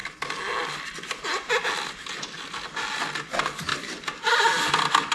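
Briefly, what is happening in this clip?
Rubber CVT drive belt being walked off the edge of a Polaris Sportsman 500's secondary clutch by hand: faint scraping and rubbing of the belt on the clutch.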